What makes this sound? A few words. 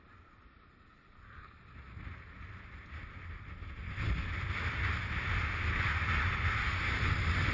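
skis on snow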